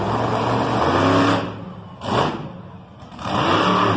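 Monster truck engine revving hard in surges: a long loud run, a short sharp blip a little over two seconds in, then another loud surge as the truck rears up onto its back wheels.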